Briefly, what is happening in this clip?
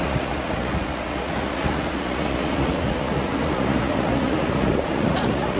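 Wind blowing across the microphone over the rushing wash of a choppy sea, heard from a ferry's open deck.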